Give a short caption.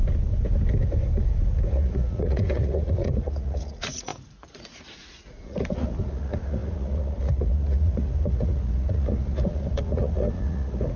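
Plastic gear-selector surround and a screwdriver clicking and rattling as the selector trim is handled and refitted.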